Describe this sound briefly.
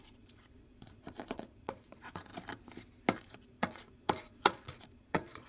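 Metal spoon clinking and scraping against a stainless steel mixing bowl while stirring a wet red pepper paste seasoning.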